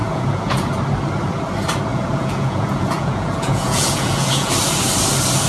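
Fanimation Benito ceiling fan running, a steady low hum with a rush of moving air, and a few light clicks. A high hissing rush comes in about four seconds in.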